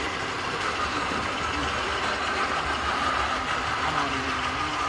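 Model passenger train rolling past on the layout track: steady running noise of wheels on rail with a faint steady whine.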